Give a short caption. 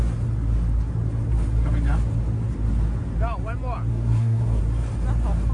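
Amphibious duck tour boat running on the water: a steady low engine drone with water washing along the hull. Passengers' voices can be heard now and then.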